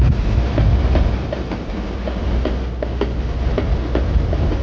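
Mountain bike rolling downhill on asphalt, with a regular light ticking from the bike at about three ticks a second over a low rumble of wind and tyres.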